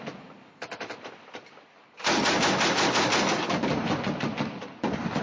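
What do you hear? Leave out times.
Automatic machine-gun fire in long, rapid bursts of shots.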